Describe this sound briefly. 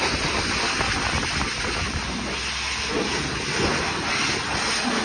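High-pressure wand at a self-serve car wash spraying water steadily onto a car's body.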